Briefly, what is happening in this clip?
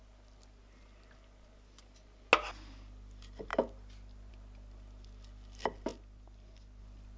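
Wooden spatula and wooden fork knocking and scraping against a clay plate and moving stir-fried broccoli and mushrooms: a handful of short clatters.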